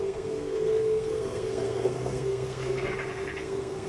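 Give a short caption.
A steady, slightly wavering held tone from a television's wildlife-documentary soundtrack.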